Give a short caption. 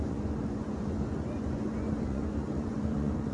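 Outboard motor of a small boat running steadily under way, with water rushing along the hull.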